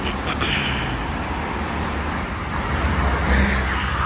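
Steady road traffic noise from a busy multi-lane avenue, with a louder low rumble swelling about three seconds in as a vehicle passes.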